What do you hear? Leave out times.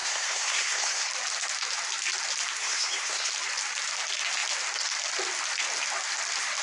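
Steady rain falling on wet ground and puddles: an even hiss with a dense patter of drops.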